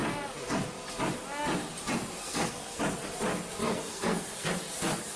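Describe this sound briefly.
Steam locomotive working.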